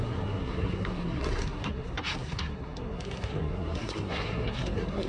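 Busy street-food stall ambience: a steady low rumble like passing traffic, with scattered knocks and clatters of utensils or dishes.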